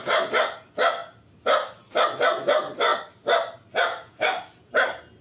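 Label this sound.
dog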